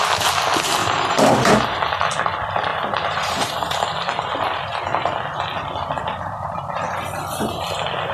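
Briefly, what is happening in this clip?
Fish and brinjal frying in oil in a nonstick wok, with a steady sizzle, stirred with a wooden spatula that scrapes and knocks against the pan. There are a few sharp knocks.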